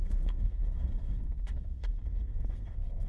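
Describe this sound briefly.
Ford F-150 Lightning electric pickup driving: a steady low rumble of tyre and wind noise with no engine note, broken by a few short sharp knocks.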